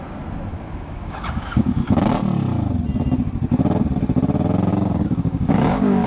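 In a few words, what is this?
motorcycle engine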